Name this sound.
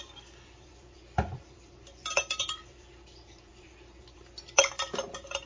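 spoon stirring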